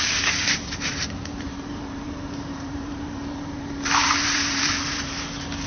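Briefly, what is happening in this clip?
Paper pages of a cassette deck's instruction manual being handled and turned, with rustling and crinkling and three louder swishes as a page turns over. A steady low hum runs underneath.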